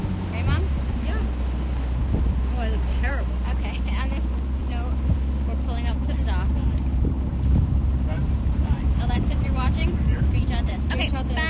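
Small motorboat's engine running steadily underway, its low drone growing stronger about a second in, with wind buffeting the phone's microphone.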